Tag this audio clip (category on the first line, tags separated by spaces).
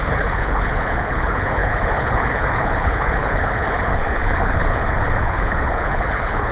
Soundscapes > Nature
soundscape nature field-recording phenological-recording